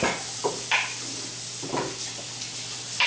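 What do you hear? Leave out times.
Kitchen utensils and dishes clattering: a string of irregular clinks and knocks over a low steady hum.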